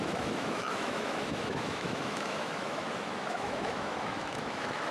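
Steady wash of surf with wind buffeting the microphone, and a faint short animal call about three and a half seconds in.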